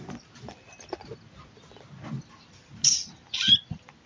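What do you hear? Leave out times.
Domestic cats scuffling on a cloth window perch: faint small rustles.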